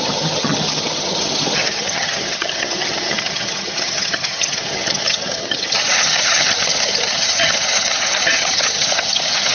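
Chanterelle mushrooms and potatoes sizzling in oil in a thick cast-iron pan, with a metal spatula scraping and stirring them. The sizzle gets louder about five and a half seconds in.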